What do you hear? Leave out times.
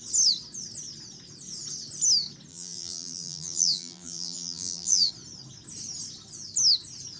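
A flock of white-eyes (pleci) chirping nonstop in short, high, thin calls that sweep downward.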